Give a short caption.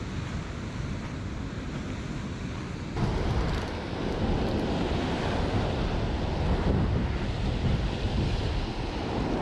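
Rough sea washing and breaking against a rocky shore, with wind buffeting the microphone.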